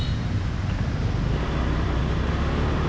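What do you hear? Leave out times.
A motorbike riding through city traffic: its engine's pitch rises and falls several times as it speeds up and slows, over a steady low rumble, with other cars and motorbikes around it.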